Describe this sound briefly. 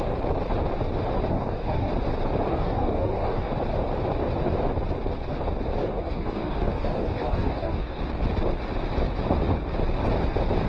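Wind buffeting the action camera's microphone on a fast bicycle descent at about 25 mph: a loud, steady rush that never lets up.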